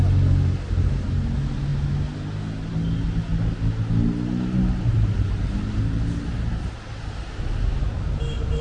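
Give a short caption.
Traffic on a rain-wet city road.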